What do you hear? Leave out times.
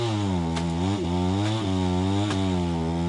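A few knocks.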